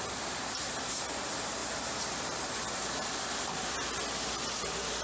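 Timesaver 237-1MW 37-inch wide-belt dry sander running, with a steel strip passing through on its feed conveyor: a loud, steady rushing noise, with a short knock about three and a half seconds in.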